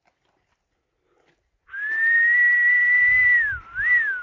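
A person whistling: one long, nearly level note starting about two seconds in, then a quick dip and rise in pitch before it slides down at the end.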